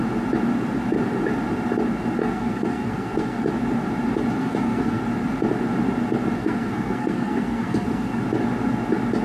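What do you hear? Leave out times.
Fireworks going off: dense, rapid pops and crackles over a steady low rumble, heard through a TV's speakers.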